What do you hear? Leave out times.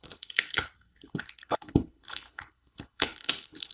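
Battery adhesive of a Samsung Galaxy A24 tearing as the battery is pried and peeled off the midframe with its pull pouch: a long run of sharp crackles and clicks.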